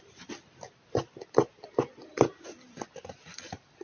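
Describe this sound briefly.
Oriental punch needle repeatedly piercing taut fabric stretched in an embroidery hoop.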